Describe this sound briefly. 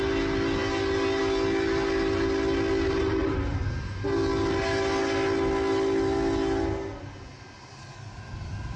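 Canadian National freight locomotive's multi-tone air horn sounding a series of long blasts and one short blast as it approaches a grade crossing.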